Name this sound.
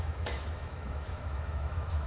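furnace burner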